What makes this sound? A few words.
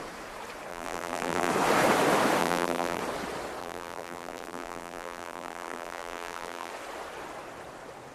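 rushing noise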